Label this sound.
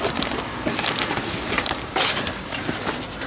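footsteps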